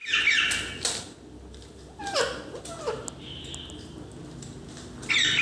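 A parrot calling: a cluster of shrill calls about half a second in, a few short calls that slide downward in pitch around two to three seconds, and a louder cluster of calls near the end.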